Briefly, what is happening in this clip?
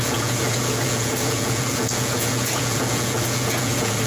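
Old top-loading washing machine agitating an empty tub of soapy water on a rinse cycle: a steady low motor hum under continuous sloshing and splashing, with occasional light clicks.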